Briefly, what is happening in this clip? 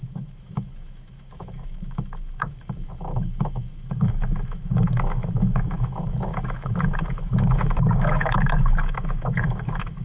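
Sea water slapping against a fishing kayak's hull, with many scattered knocks and clicks from the boat and from a spinning reel being wound in.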